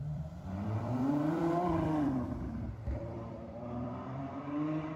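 Ferrari 812 Superfast's 6.5-litre V12 accelerating hard as the car drives past and away. The engine note climbs to its loudest about one and a half seconds in, drops, then climbs again in a second surge and fades as the car pulls away.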